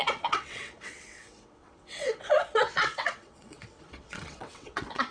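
Two women laughing in bursts: a run of laughter at the start, a short lull, then a second round of laughing about two seconds in, trailing off into softer laughs near the end.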